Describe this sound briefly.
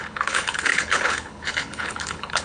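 Rigid clear plastic packaging tray clicking and crackling as small plastic display boxes are pried out of it by hand: faint, quick runs of small clicks and crinkles.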